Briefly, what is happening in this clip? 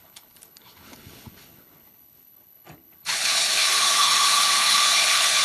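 Cordless drill-driver driving screws through a rooflight's plastic inner trim panel into the ceiling, running in three goes.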